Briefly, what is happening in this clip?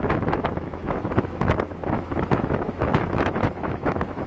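Wind buffeting the microphone in a 1910 Paterson open touring car under way, over the car's running as it drives along.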